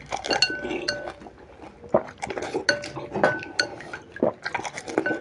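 Fingers and puri shells dipping into a glass bowl of tamarind water: quick, irregular clinks against the glass, some ringing briefly, with the liquid sloshing.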